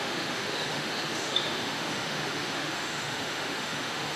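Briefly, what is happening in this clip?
Common kingfisher giving short, shrill, very high whistled calls in quick groups of three or four, several times.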